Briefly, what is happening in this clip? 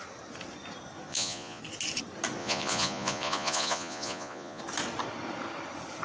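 Scattered light clicks and taps of a plastic wheeled toy robot being handled and turned over by hand, its plastic parts and wheels knocking, in irregular clusters.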